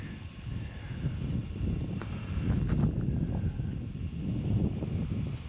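Wind rumbling and buffeting on the camcorder's microphone, rising and falling, with a few faint knocks near the middle.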